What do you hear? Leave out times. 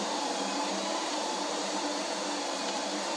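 Ninja Creami ice cream maker running its Ice Cream program: a steady motor whir as the spinning blade processes the frozen pint.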